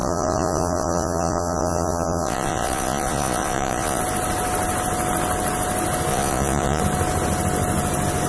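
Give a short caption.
Helicopter turbine engines whining over steady rotor noise, with several steady high-pitched tones.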